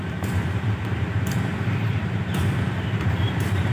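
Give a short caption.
Diesel-electric locomotive's engine rumbling low and steady as it approaches.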